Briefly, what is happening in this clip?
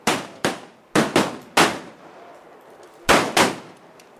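Gunfire from several revolvers firing blanks: about thirty sharp shots in quick, irregular volleys.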